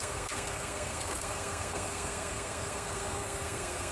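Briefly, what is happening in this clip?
Steady engine-like hum and rumble in a Boeing 737 simulator cockpit, with a few sharp clicks of cockpit controls as the captain works the engine fire memory items at the pedestal.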